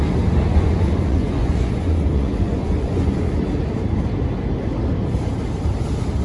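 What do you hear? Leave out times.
Norfolk Southern welded-rail train's loaded rail flatcars rolling past: a steady rumble of steel wheels on the rails.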